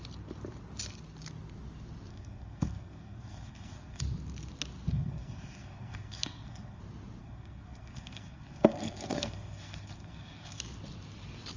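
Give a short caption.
A flexible plastic mixing cup crinkling and crackling as a cured lump of epoxy is scraped and pried out of it, in irregular bursts of clicks and scrapes.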